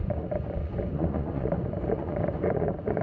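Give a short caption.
R32 subway train running along an elevated track: a steady rumble from the wheels and running gear, with frequent irregular clacks from the wheels crossing rail joints.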